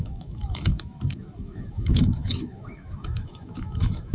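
Handling noises from working plastic-wrapped wooden spacers out from between the glued magnets inside an electric trolling motor's housing: a run of small clicks and rustles, with a sharper knock about two seconds in and another near the end.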